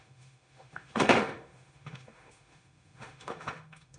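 A loud knock about a second in, then a few fainter knocks and handling noises over a faint steady hum.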